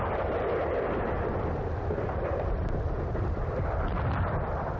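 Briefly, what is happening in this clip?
Artillery fire in a 1944 battlefield field recording.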